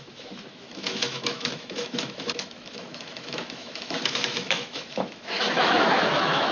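Typewriters clacking away in a busy newsroom, an uneven patter of keystrokes. About five and a half seconds in, an electric pencil sharpener starts grinding a pencil, a loud steady whirr that drowns out the typing.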